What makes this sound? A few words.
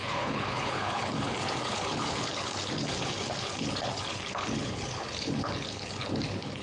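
frying food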